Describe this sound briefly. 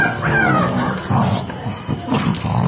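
Several pug puppies whining and yapping.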